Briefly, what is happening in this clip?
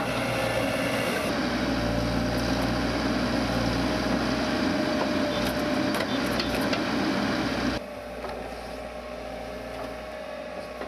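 Tracked excavator running under work, with a steady engine drone and a thin high whine, as its mounted planting head scrapes and mounds soil; scattered knocks and clicks.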